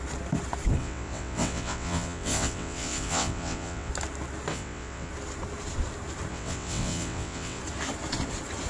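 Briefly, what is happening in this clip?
Unboxing a parcel: a cardboard box is cut open with a utility knife and bubble-wrapped boxes are handled, giving irregular crackles, rustles and clicks.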